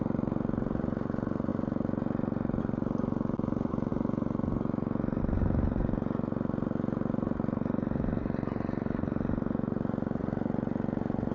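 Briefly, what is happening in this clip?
Walk-behind motor hoe (rotary tiller) running at a steady, even speed on its small air-cooled petrol engine, its tines working the soil between crop rows.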